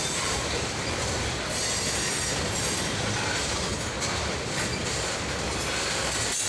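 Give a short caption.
Freight train of loaded tank cars rolling past: steady wheel-and-rail noise, with wheel squeal rising now and then.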